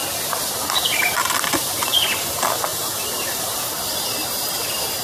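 Small birds calling: a quick cluster of short, sharp high chirps and clicks about one and a half seconds in, over a faint steady background hiss.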